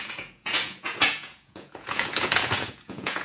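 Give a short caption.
A deck of tarot cards being shuffled by hand: a long run of quick card snaps and clicks.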